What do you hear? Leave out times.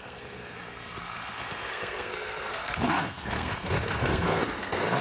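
Two-stroke motocross bikes running hard on a dirt track, their buzzing engine pitch rising and falling.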